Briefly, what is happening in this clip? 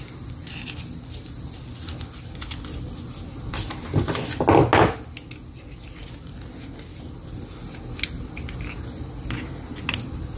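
Gloved hands handling a steel hydraulic cylinder gland and its new rubber seals: faint scattered clicks and taps.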